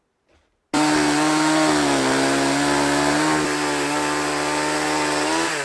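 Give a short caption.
Gasoline chainsaw running at high revs while cutting a squared timber, its pitch sagging slightly under load.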